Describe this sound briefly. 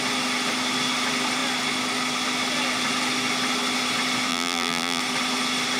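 Large belt-driven sawmill band saw running steadily while sawing through a thick mahogany slab: a constant hum with an even hiss of the blade in the wood, unchanging throughout.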